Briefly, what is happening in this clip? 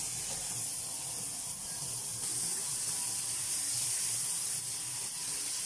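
Flour-dredged fish fillets deep-frying in hot oil: a steady, even sizzle.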